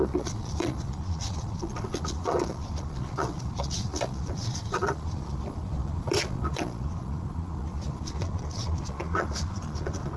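Gloved hands fastening a car's plastic tail light housing back in place with a screw: scattered light clicks and taps, a few sharper than the rest, over a low steady background rumble.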